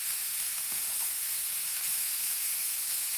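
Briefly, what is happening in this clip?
Carrot sticks, green beans and peppers sizzling steadily in oil in a non-stick frying pan, with a few light scrapes of a wooden spoon stirring them.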